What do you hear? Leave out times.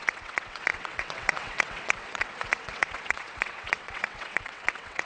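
Audience applause.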